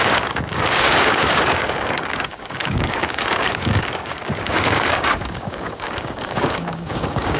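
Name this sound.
tarp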